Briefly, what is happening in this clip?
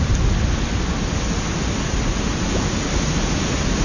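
Strong storm wind buffeting the microphone: a steady low rumble with a hiss above it.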